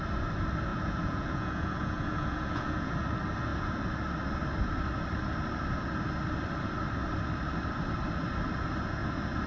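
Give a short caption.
Caterpillar C15 diesel engine of a Kenworth T800 boom truck running steadily at idle, driving the hydraulics of the Altec crane as it is operated, with a steady whine over the engine note.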